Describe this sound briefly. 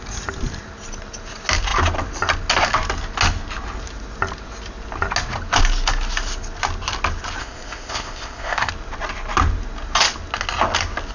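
Irregular sharp clicks, taps and knocks of a monitor's power inverter circuit board being handled and fitted back into its sheet-metal chassis, with a few dull low bumps between them.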